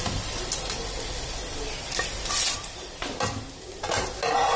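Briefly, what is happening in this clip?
A metal spatula clicks and scrapes against the frying pan and plate as fried potato pancakes are lifted onto a paper-lined plate: several sharp clicks.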